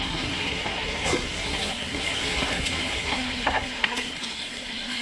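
Mountain bike riding over rough ground: a steady low rumble of wind and movement on the microphone, with scattered clicks and rattles from the bike.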